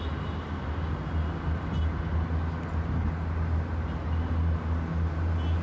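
Steady low rumble of city traffic, with a few faint, brief bird chirps about two seconds in and again near the end.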